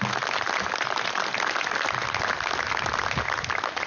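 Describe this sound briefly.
Audience applause.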